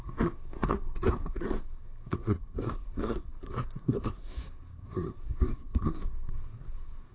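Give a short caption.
The inside of a pumpkin being scraped out, close to the microphone.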